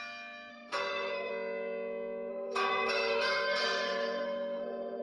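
Church bells played as a festive tune from a bell keyboard, their clappers pulled by chains, each note ringing on and overlapping the next. Single strikes come near the start and about half a second in, then a quick run of notes about two and a half seconds in and another near the end.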